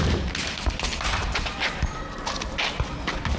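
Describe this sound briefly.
A football struck again and again during a teqball rally: irregular sharp thuds of kicks, headers and bounces off the curved table and the asphalt.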